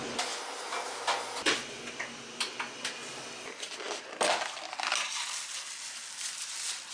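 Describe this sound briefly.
Plastic bag crinkling and disposable takeout containers being handled and opened, with scattered clicks and knocks.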